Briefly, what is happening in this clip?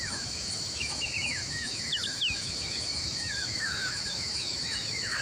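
A steady high-pitched chorus of insects, with many short bird chirps and whistles over it.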